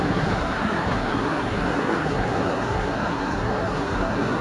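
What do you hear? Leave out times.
Waterfall rushing steadily over rock ledges, heard from right beside the cascade.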